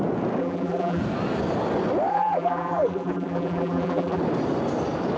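Wind rushing hard over the microphone of a wingsuit pilot's on-body camera in fast flight: a loud, steady noise of air. Two short rising-and-falling tones come about halfway through.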